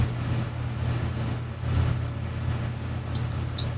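A few faint computer mouse clicks near the end, over a low steady hum.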